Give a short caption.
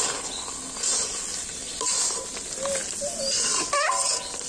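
Metal spatula scraping and knocking against a metal karahi as a thick vegetable mash is stirred. The pan rings briefly after the sharper knocks, over a low sizzle of the food cooking.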